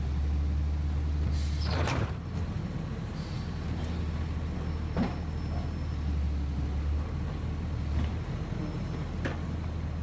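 Automated side-loader garbage truck's engine running steadily, rising and falling as the hydraulic arm works the carts. A loud clunk with a hiss comes about one and a half seconds in, followed by lighter knocks from the arm and cart.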